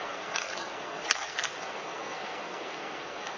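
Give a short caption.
Shallow mountain stream running over a rocky bed, a steady rush of water close to the microphone.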